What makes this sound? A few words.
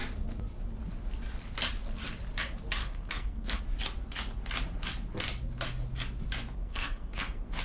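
pepper mill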